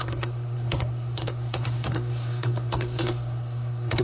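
Computer keyboard being typed on: faint, irregular key clicks, a few to the second, over a steady low hum.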